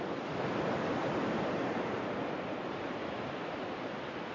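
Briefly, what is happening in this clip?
Ocean surf breaking on a sandy beach.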